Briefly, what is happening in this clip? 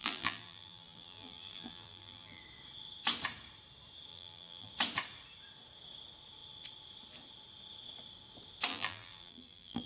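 Pneumatic nail gun firing nails into a wooden gate post.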